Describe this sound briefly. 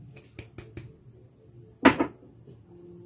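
Kitchen clatter of a glass against a clear plastic mixing bowl as a glass of sugar is tipped onto eggs: a few faint ticks.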